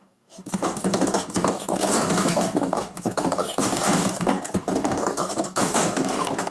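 Speed Stacks plastic sport-stacking cups clattering rapidly as they are upstacked and downstacked at speed through a timed cycle. A dense run of quick clicks and taps lasts about six seconds and stops abruptly.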